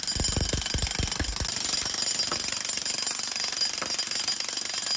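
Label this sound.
jackhammer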